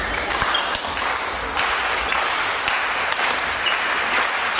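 Badminton doubles rally: rackets hitting the shuttlecock and the players' quick steps, with a few short shoe squeaks, over crowd noise that grows from about two seconds in.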